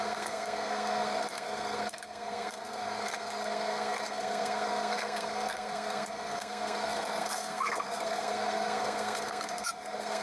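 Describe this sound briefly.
Cardboard shipping box being opened by hand: packing tape tearing and cardboard crackling and rustling in many short clicks, over a steady hum.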